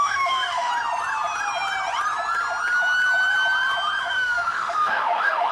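Several ambulance sirens sounding at once: a rapid warble overlapping slower rising and falling wails, with a steady lower tone joining about four and a half seconds in. The sirens are sounded together as a farewell salute to a colleague, not on an emergency run.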